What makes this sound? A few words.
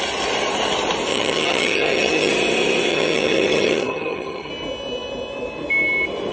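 wheel loader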